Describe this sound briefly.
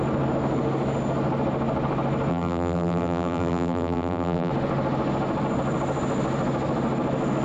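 Jet airliner engines idling as a Boeing 777-300ER taxis: a loud, steady drone with a constant high whine above it.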